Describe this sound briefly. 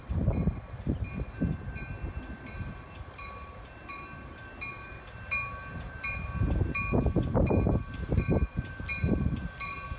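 Metra bilevel commuter train pulling into the station and passing close by.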